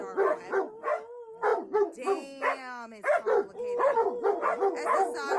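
A dog barking rapidly and without pause, about four to five short barks a second, with a few falling yelps about halfway through.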